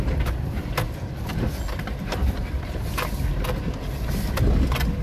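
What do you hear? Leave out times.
Inside a Suzuki Jimny's cabin: the engine runs low and steady while the 4WD rolls down a rocky track, with scattered knocks and rattles from the tyres and body over the stones.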